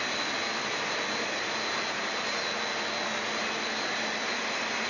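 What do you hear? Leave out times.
XPE foam sheet extrusion and foaming line running: a loud, steady rushing machine noise with a thin, steady high whine over it.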